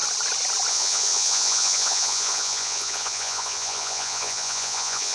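Flowing stream water rushing and trickling steadily.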